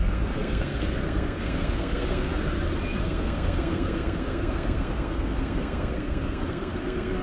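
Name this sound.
vehicle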